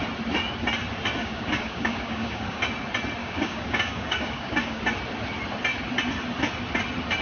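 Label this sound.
passenger train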